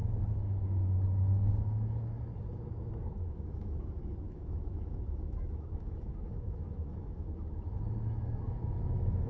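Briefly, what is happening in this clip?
Car engine and road noise heard from inside a moving car, a steady low rumble.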